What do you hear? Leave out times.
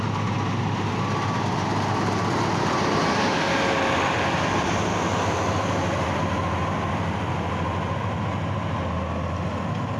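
Bangla Mark full-feed combine harvester running steadily as it cuts and threshes rice: a continuous engine and machinery noise with a low steady hum.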